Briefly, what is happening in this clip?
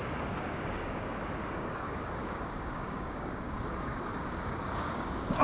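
Sea surf washing and breaking over the rocks of a stone breakwater, a steady rush.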